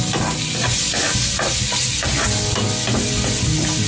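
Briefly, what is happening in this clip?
Chopped onion and garlic sizzling in melted margarine in a frying pan while being stirred, with a spatula clicking and scraping against the pan many times.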